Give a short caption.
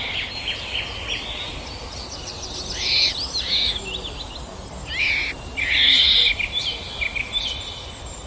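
Birds chirping and calling: short whistled calls and chirps.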